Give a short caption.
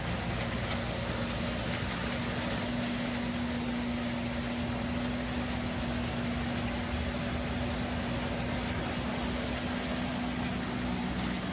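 Tractor-driven pick-up lentil thresher running while its pick-up reel gathers windrowed crop, a loud steady machine drone.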